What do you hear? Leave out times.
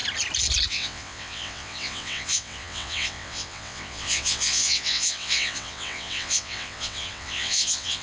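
A flock of budgerigars chirping and chattering, many short high calls coming in bursts with brief lulls between.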